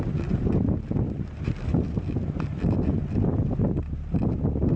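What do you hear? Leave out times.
Wind buffeting the microphone on a moving dog sled, over the low, uneven rumble of the sled travelling along a packed snow trail behind a running husky team.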